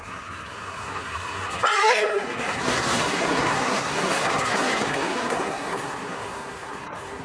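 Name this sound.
train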